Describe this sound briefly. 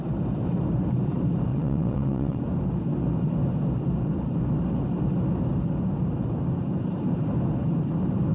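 Steady cabin noise of a Boeing 737 airliner in flight, its engines and rushing air heard from a window seat inside the cabin.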